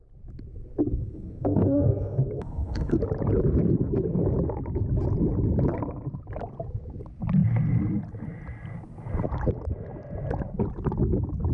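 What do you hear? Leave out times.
Muffled water noise picked up by a camera underwater while snorkeling: sloshing and bubbling, with scattered knocks and clicks.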